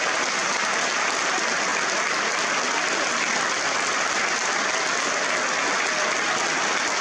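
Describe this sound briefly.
A crowd applauding, many hands clapping in a dense, steady, unbroken wash.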